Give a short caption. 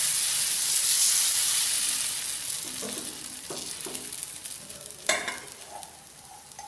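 Dosa batter sizzling loudly on a hot tawa as it is spread in circles with a ladle.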